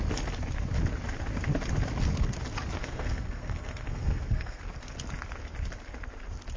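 Mountain bike running fast downhill over loose slate: knobbly tyres crunching and clattering on the stones, the bike rattling, and wind buffeting the camera microphone as a low rumble. The clatter eases a little in the last few seconds as the ground gets smoother.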